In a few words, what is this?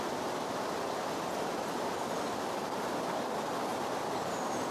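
rapids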